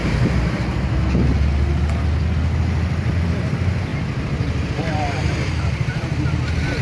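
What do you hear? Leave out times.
Small motorcycle and scooter engines running and revving up several times, over the rumble of passing road traffic, with voices talking.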